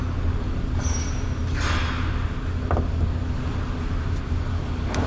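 A steady low hum, with a few light clicks and taps as small metal pump parts are handled on a workbench, one sharp tap about two and a half seconds in and another near the end.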